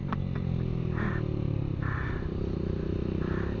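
Motorcycle engine running as the rider slows in traffic, under a haze of wind and road noise, with three short bursts of hiss.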